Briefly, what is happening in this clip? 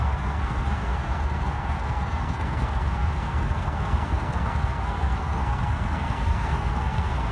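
Steady low rumble of road, tyre and wind noise from a car moving at speed.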